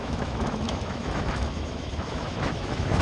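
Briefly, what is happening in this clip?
Bicycle riding noise: wind rushing over the microphone and tyres rolling on tarmac, with a few sharp clicks and rattles.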